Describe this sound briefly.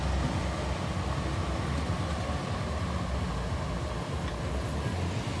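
Vehicle engines on a steep mountain road.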